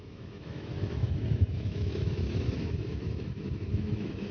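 A motor vehicle engine running close by, growing louder over the first second and then holding steady with a low rumble.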